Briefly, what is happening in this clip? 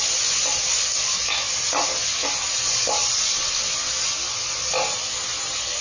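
Chopped onions sizzling steadily in hot oil in a pressure cooker, being sautéed until soft.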